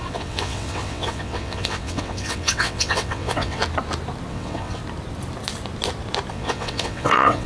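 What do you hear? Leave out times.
A person biting and chewing chunks of fresh raw pineapple close to the microphone, with many small clicks.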